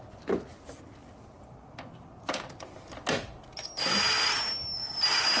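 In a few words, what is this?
power tool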